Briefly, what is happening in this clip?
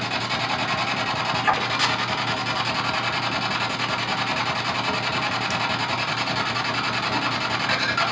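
P-SB7 spirit box sweeping through radio stations: a steady, choppy rush of static.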